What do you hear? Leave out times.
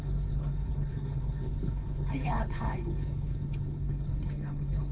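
Inside a BTS Skytrain car: a steady low rumble and hum, with an electric motor whine that falls slowly in pitch as the train slows into a station.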